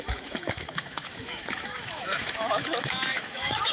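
Indistinct voices in the background, with a few short, sharp knocks scattered through.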